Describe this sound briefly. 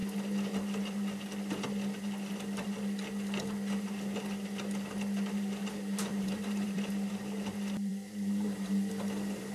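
Washing machine running.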